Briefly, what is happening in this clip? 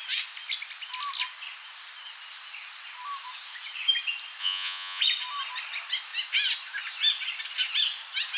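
Birds giving short chirps and calls, scattered and in bunches, over a steady high-pitched insect drone.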